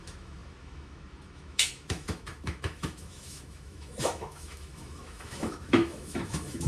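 Sharp clicks and taps from a pit bull-type dog's harness buckles and claws on a laminate floor as it stands up and jumps against a person while being harnessed. A quick cluster of clicks comes about one and a half seconds in, and more follow in the second half.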